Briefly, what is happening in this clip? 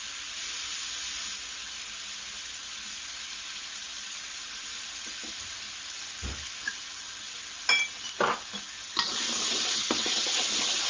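Chopped garlic and chili sizzling in hot oil in a wok, with a spatula scraping and tapping against the pan now and then.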